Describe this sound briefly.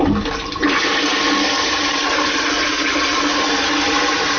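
INAX flush-valve Japanese squat toilet flushing.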